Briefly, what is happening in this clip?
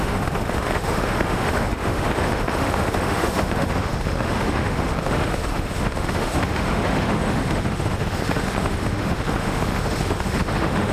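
DJI Phantom quadcopter's electric motors and propellers buzzing steadily in flight, heard from the camera slung beneath it, mixed with wind noise on the microphone.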